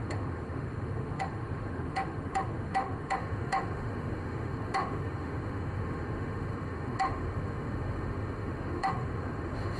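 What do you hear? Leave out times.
Ultrasonic oscillator driving wire probes in a stainless-steel tray of water.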